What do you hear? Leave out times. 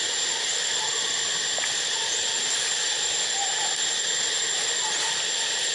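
Steady forest-floor ambience: a continuous high-pitched insect drone over an even hiss, with a few faint clicks.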